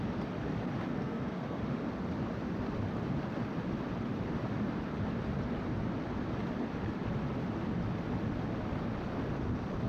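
Mountain stream water rushing over rocks, a steady, even rush.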